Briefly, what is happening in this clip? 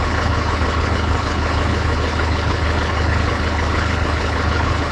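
Case 830 tractor engine idling steadily.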